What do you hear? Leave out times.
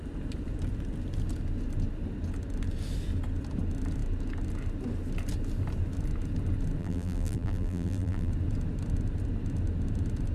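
Car driving slowly on a snow-covered road, heard from inside the cabin.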